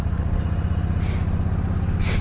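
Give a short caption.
Yamaha V-Star 1300's V-twin engine running at low, steady revs.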